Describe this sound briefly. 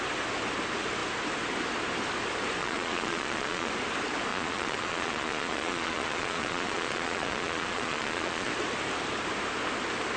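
Steady rushing of flowing water from a mountain river, an even hiss without breaks or splashes.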